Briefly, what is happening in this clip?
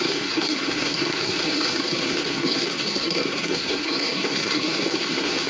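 Portable electric dry mill grinder running steadily while grinding rice to fine flour.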